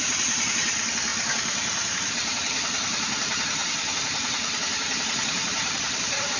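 Steady mechanical running noise with a fine, rapid pulsing, like a motor or engine running without change.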